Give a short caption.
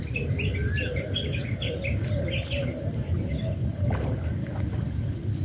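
Birds chirping in short, repeated calls over a steady low outdoor rumble.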